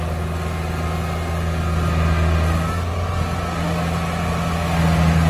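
Tracked rice combine harvester's engine running steadily at an even pitch as the machine crawls through deep mud.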